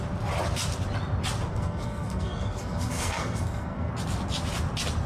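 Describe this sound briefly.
Blade sparring: a string of short, irregular clacks and scuffs from training blades and quick footwork, over a steady low background rumble.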